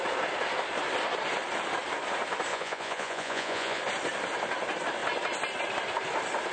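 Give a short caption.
Freight train of covered hopper wagons rolling past, the wheels clattering over rail joints in a steady, rhythmic clickety-clack.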